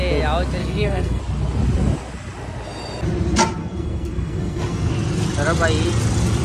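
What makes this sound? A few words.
scooter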